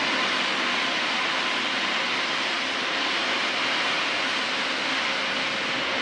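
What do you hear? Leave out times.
RMS rebar shearline with a 611 hydraulic shear running.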